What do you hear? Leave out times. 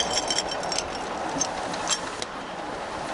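A 1-inch-scale live steam Pacific locomotive running along the track, a steady rolling rumble of wheels on rail.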